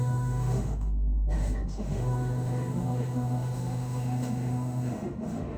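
Stepper motors of a DIY aluminium-extrusion CNC machine moving the gantry under computer control, giving a steady multi-pitched hum. The hum stops about a second in, starts again about a second later, and stops again near the end.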